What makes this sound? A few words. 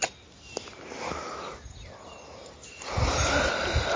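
ambience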